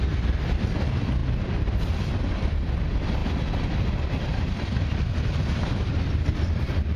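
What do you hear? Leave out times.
Freight cars of a mixed freight train rolling past close by, steel wheels on the rails: a steady, even rumble with a deep low drone underneath.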